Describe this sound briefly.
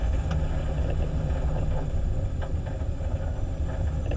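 Fire engine driving slowly along an icy, snow-covered road: a steady low rumble of engine and road noise, with no siren.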